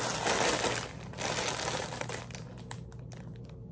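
Clear plastic garment bags holding clothes crinkling as they are handled and picked up, most active in the first two seconds and dying down after.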